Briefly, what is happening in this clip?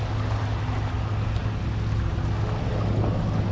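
Boat motor running steadily under wind noise and churning water.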